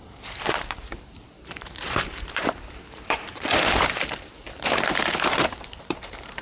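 Footsteps over litter-strewn ground: plastic rubbish, dry grass and debris crinkling and crunching underfoot in uneven steps, with sharp cracks among the rustles.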